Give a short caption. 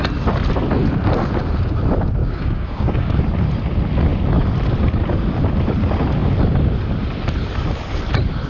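Wind buffeting the microphone of a mountain bike ridden fast down a dirt forest trail, with a steady tyre rumble and frequent rattles and knocks from the bike over rough ground.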